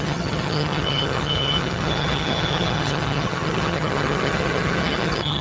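Steady street traffic noise, with a few short high tones about a half to two and a half seconds in.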